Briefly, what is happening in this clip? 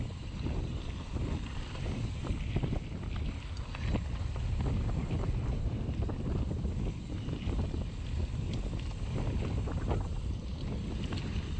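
Wind rumbling on a GoPro's microphone as a mountain bike rolls down a dirt trail, with tyre noise over the loose surface and frequent short rattles and knocks from the bike.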